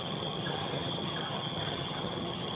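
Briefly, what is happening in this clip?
Night insect chorus of crickets: a steady high-pitched drone.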